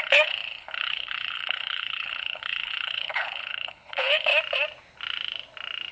綠屋民宿, Puli Township - Different kinds of frog sounds
Frogs chirping, Small ecological pool, Different kinds of frog sounds
Zoom H2n MS+XY
Puli Township, Nantou County, Taiwan, 10 June 2015, 20:00